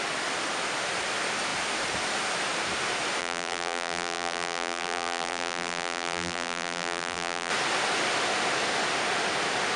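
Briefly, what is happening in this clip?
Hurricane wind and heavy wind-driven rain: a steady, loud rushing hiss of rain and wind through the trees.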